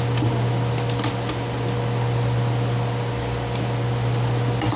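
A few scattered clicks of computer keys over a steady low hum.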